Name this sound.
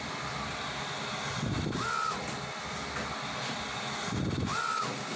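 printer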